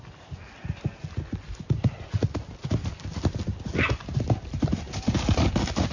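Hoofbeats of two horses running in across grass, many quick knocks that grow louder as the horses come close and pass by near the end.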